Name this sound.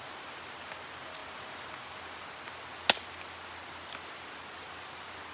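branches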